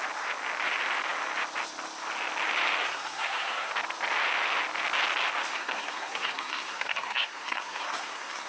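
Wind buffeting the microphone of a moving dual-sport dirt bike, with the bike's engine running faintly and steadily underneath. Short knocks and crackles from the ride over the dirt are scattered through it.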